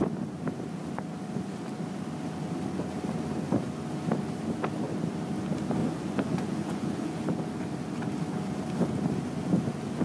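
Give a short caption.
Passenger ferry's engines running steadily underway: a constant low drone with a faint steady whine, mixed with wind noise on the microphone.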